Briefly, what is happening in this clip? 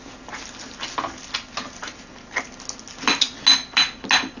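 Close-miked eating.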